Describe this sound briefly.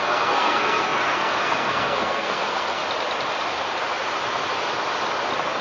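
Emirates Airbus A380 taxiing, its jet engines a loud, steady rushing noise with a faint whine.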